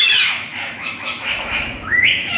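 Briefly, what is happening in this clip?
Indian ringneck parakeets squawking in harsh, repeated bursts, mixed with short rising whistled chirps.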